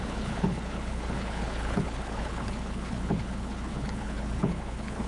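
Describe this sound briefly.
Steady hiss of rain and vehicles driving through floodwater.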